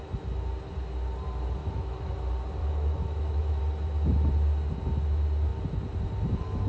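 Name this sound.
rumble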